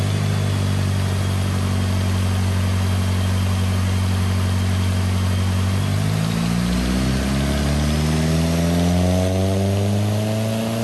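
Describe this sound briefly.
VW 1.8T 20-valve turbocharged four-cylinder engine heard at its decatted full exhaust, on a rolling-road dyno.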